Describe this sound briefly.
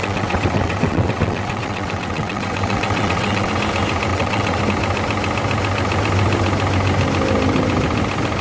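Hino J08C straight-six diesel engine running with a rhythmic knock.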